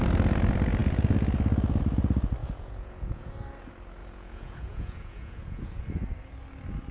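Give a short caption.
Snowmobile engine running hard under throttle.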